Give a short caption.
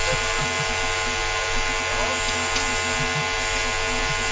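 Steady electrical mains hum, a stack of even tones.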